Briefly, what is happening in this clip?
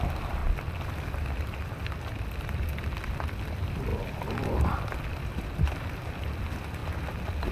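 Steady rain falling on leaf litter and brush, with footsteps through the wet leaves. A few sharp thumps stand out.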